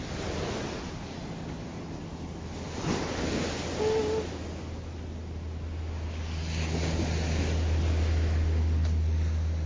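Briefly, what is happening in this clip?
Outdoor seaside ambience: waves washing onto a beach in slow swells.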